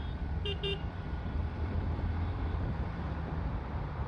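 Bajaj Pulsar NS125's single-cylinder engine running steadily under way, with a rush of road and wind noise. Two short horn toots close together just before a second in.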